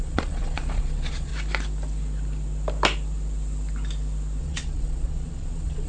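A cigarette pack and cigarette being handled: scattered short clicks and crinkles, the loudest about two and a half seconds in, over a steady low hum.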